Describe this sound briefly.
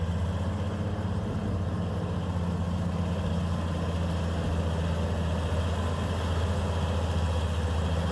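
Heavy diesel engine of an earthmoving machine clearing snow, running steadily.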